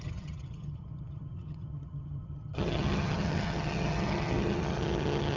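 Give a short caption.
Electric fillet knife motor buzzing as its reciprocating blades saw through crappie, with the pitch wavering as the blade meets flesh and bone.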